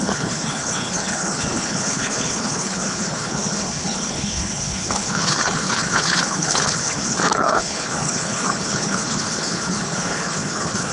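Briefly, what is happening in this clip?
Woodland ambience.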